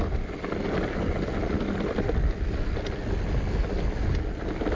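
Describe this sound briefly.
Wind buffeting an action camera's microphone while an electric mountain bike rides down a rough trail. The tyres rumble on the ground and there are many small knocks and rattles from the bike over bumps.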